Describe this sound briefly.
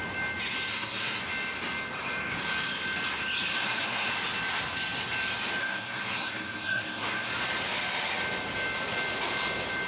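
Freight train of autorack cars rolling past close by: continuous rumble and clatter of steel wheels on rail, with a steady high squeal from the wheels held throughout and a few louder swells.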